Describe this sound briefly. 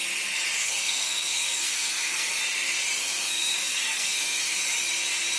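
Croma hair dryer running at its higher speed setting (2) and blowing onto wet hair: a steady rush of air with a thin whine.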